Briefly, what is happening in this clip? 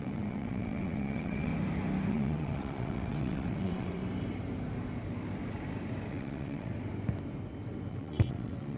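Ship's engine running with a steady low drone.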